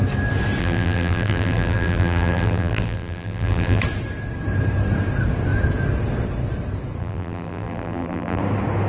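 Steady hum and rush of a UniCure paint spray booth's air-handling fans running, with a thin steady whine over it in the first half and a few light clicks.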